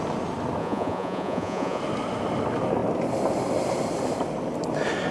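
Steady rushing background noise with no distinct events, its hiss growing stronger for a second or so in the middle.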